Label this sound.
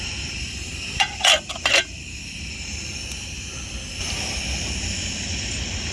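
gas stove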